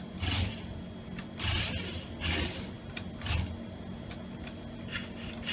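Toy radio-controlled car (CCP RealDrive EXCEED 1/18 GT-R) driven in four short spurts about a second apart, its small electric motor and plastic gears whirring briefly each time, followed by a few faint clicks near the end.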